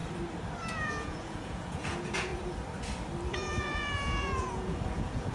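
Tabby cat meowing twice: a short meow about half a second in, then a longer one about three and a half seconds in whose pitch drops at the end.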